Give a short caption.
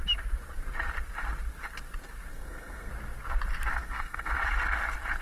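Mountain bike riding over a rough dirt trail: the tyres' crunching and the bike's knocks and rattles over the bumps.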